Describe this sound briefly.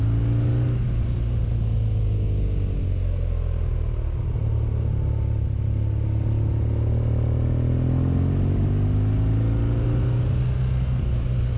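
BMW motorcycle engine running at road speed, its pitch rising and falling as the throttle is eased and opened through the bends, over a steady rush of wind.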